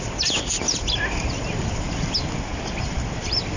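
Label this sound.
sparrow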